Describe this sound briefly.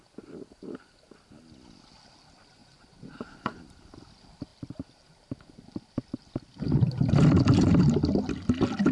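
Underwater sound as picked up by a camera below the surface: scattered sharp clicks and knocks over a faint steady hiss.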